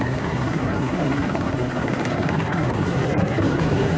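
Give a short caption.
Helicopter hovering low overhead, its rotor and engine running loud and steady.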